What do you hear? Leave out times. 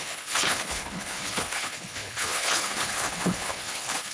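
Plastic bubble wrap crinkling and rustling in irregular loud crackles as it is pulled off and crumpled by hand.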